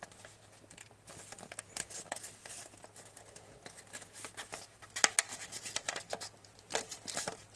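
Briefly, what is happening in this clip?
Tissue foil paper crinkling and crackling as it is folded and creased by hand, in many irregular sharp crackles.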